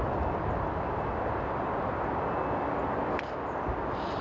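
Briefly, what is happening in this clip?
Steady outdoor background noise: a dull, even rumble and hiss.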